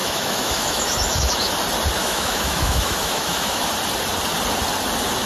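Steady rushing outdoor ambience with a few low rumbles of wind on the microphone, and a bird giving a short run of quick high notes about half a second in.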